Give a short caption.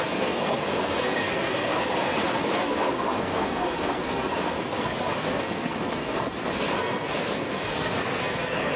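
Cars of a manifest freight train rolling past close by: a steady rumble and rattle of steel wheels on the rails, with a run of repeated clacks over the rail joints.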